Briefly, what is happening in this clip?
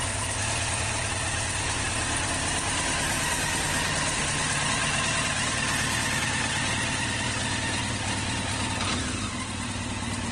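Honda CBR954RR Fireblade's 954 cc inline-four idling steadily through an aftermarket twin-outlet slip-on silencer.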